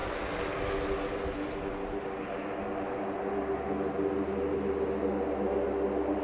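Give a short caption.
US Air Force C-130J Super Hercules taxiing on its four Rolls-Royce AE2100 turboprops with six-blade propellers.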